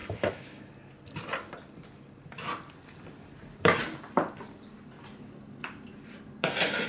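A spoon stirring and scraping cooked jollof rice around a large wooden bowl: a series of separate scrapes and knocks, with a longer scrape near the end.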